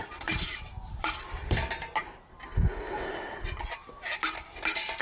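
Stainless-steel spark arrester being worked out of a stove chimney section: metal scraping and rubbing, broken by several sharp knocks, with a louder scrape near the end. The arrester is a very tight fit in the pipe.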